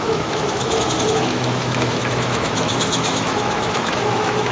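A 16 mm scale live-steam locomotive running with a short train of wagons: a rapid series of light clicks and chuffs from its exhaust and wheels on the track, getting louder towards the end as it comes closer.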